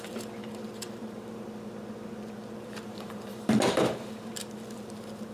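A hot glue gun set down on a wooden tabletop: a short clatter of hard plastic knocks about two-thirds of the way in, with a few faint handling ticks and a steady low hum underneath.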